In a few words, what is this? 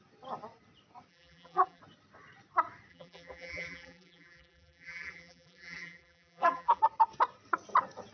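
rooster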